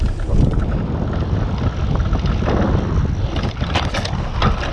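Mountain bike rolling fast over a dirt trail, with wind rumbling on the action camera's microphone and the bike clattering over bumps, the knocks coming more often in the last couple of seconds.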